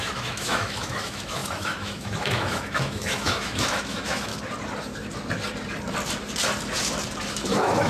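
Two Boxer dogs play-fighting, whining and barking in short, irregular bursts, with one louder cry about eight seconds in.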